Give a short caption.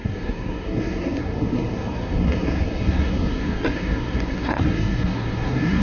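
Box van's engine running at low speed as it is manoeuvred, a low rumble growing louder.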